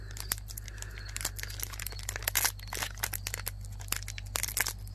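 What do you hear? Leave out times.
Foil wrapper of a Pokémon trading card booster pack being torn open by hand in small tugs: a string of irregular crinkles and small rips.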